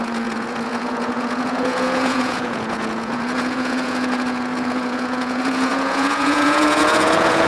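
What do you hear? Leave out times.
A sports motorcycle's engine heard onboard at high revs on a race track, with a steady rush of wind.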